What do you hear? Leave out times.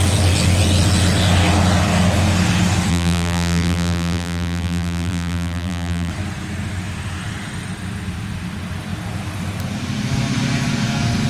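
Short SC7 Skyvan 3's twin Garrett TPE331 turboprops running as it taxis past, a steady propeller drone with a turbine whine and hiss on top. The sound fades as the aircraft moves away.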